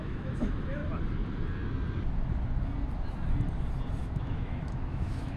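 A single sharp thud of a football being struck right at the start, over a steady low outdoor rumble with faint distant voices; a man's shout begins at the very end.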